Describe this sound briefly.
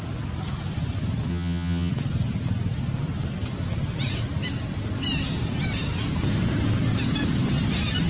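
Outdoor forest ambience: a steady low rumble under short, high-pitched chirping and warbling calls that come in clusters several times.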